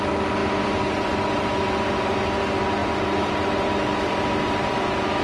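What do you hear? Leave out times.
Steady machine hum, held at one unchanging pitch with several fixed tones over a rushing noise, like machinery running at constant speed.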